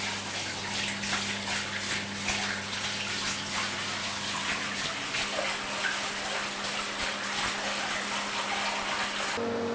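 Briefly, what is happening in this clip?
Water rushing and splashing into a 1970s Supertatramat automatic washing machine as it fills, over a low steady hum.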